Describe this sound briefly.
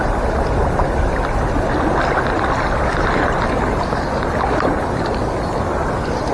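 A small stream's shallow riffles running steadily.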